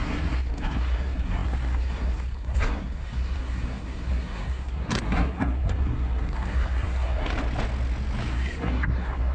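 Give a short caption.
Mountain bike riding over a dirt trail: steady wind rumble on the microphone with tyre noise, broken by frequent sharp knocks and rattles as the bike hits bumps.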